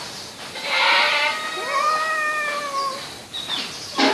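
Domestic cats in a fight standoff, one giving a long drawn-out yowl that wavers and slowly falls in pitch: a threat call between rival cats. A short sharp sound follows near the end.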